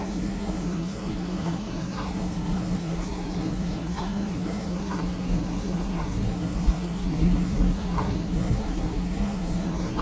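Steady electrical hum and hiss from a nest camera's microphone feed, with short faint chirps every second or two and some low rumbling bumps in the second half.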